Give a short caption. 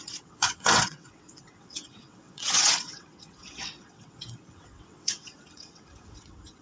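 Crispy fried chicken being torn apart by hand and crunched while eaten, in short scattered bursts.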